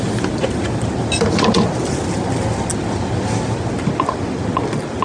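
A person eating: a few light clicks and knocks, loudest about one and a half seconds in, over a steady low background noise.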